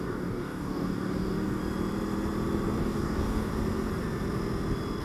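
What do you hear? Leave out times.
Honda VFR800's V4 engine pulling away and accelerating.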